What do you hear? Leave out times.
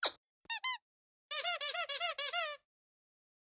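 Squeaky dog toy squeezed again and again: a run of short squeaks.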